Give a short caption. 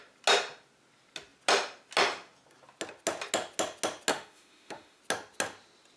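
Hammer blows knocking apart a glued, doweled joint of a wooden chair frame. About sixteen sharp wooden knocks: a few spaced strikes first.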